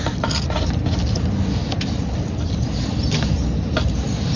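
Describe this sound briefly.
Outdoor ambience.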